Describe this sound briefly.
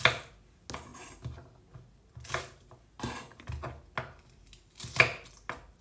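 A chef's knife chopping pea pods on a wooden cutting board.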